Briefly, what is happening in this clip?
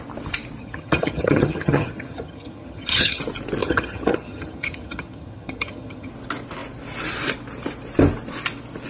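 A cardboard box being unboxed by hand.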